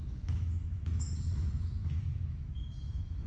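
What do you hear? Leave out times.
Basketball game play on an indoor hardwood court: the ball bouncing.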